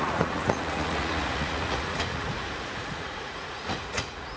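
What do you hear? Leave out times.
Red KiHa 40-series diesel railcar running past at close range, its engine rumbling steadily and its wheels clicking several times over rail joints.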